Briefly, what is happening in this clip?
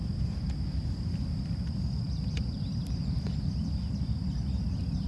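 Low, steady rumble of a distant diesel-hauled freight train approaching across open farmland, with a thin, continuous high-pitched insect buzz over it.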